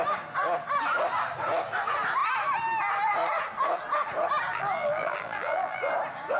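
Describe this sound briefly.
A pack of harnessed sled dogs barking all at once, a continuous overlapping din of short calls with no break.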